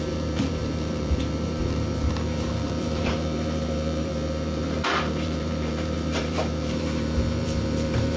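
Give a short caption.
Kitchen work.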